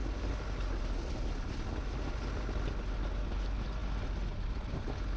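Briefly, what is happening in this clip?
SsangYong Actyon Sports 4x4 ute driving over a loose gravel riverbed: steady engine and tyre noise on the stones under heavy wind rumble on the camera's microphone, with a few sharp clicks of stones striking the vehicle.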